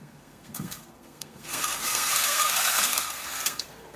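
Venetian blinds being pulled up by their cord: a couple of light clicks, then about two seconds of fast rattling as the slats stack up.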